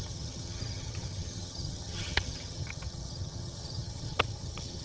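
Outdoor ambience: a low, uneven rumble with a faint high trilling of insects. Two sharp clicks come through, about two and a half seconds in and again near four and a half seconds.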